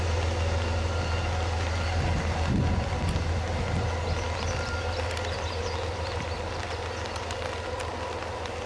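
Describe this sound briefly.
Amtrak passenger train passing at speed. The diesel locomotive's deep engine drone builds as it approaches.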